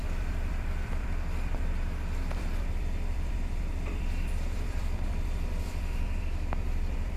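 Steady low rumble of a ship's running machinery, even and unbroken, with a couple of faint clicks near the end.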